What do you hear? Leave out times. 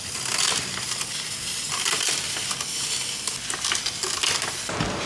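Old film stock crackling faintly as it is unwound from a reel by hand.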